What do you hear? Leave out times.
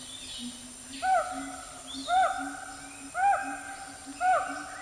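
Animal calls.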